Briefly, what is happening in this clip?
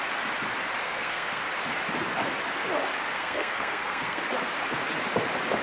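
Steady applause from a crowd.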